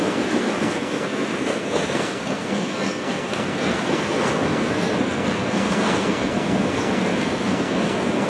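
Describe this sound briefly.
Manifest freight train's boxcars and covered hoppers rolling past at close range: a loud, steady rumble and clatter of steel wheels on the rails.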